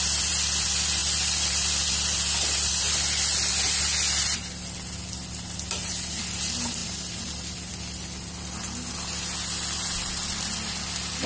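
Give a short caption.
Shredded cabbage and carrot sizzling in a hot oiled wok as they are stirred with a wooden spatula.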